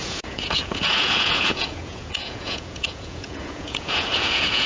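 Footsteps pushing through dry grass and brush, rustling in bursts, with two sharp clicks less than a second apart near the middle, the first one louder.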